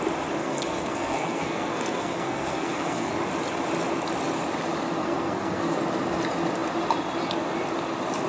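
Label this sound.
hum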